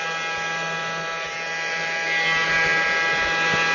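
Small battery-powered insect vacuum (ant aspirator) switching on abruptly and running with a steady electric buzz, growing a little louder in the second half.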